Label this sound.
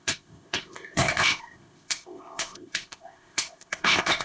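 plastic parts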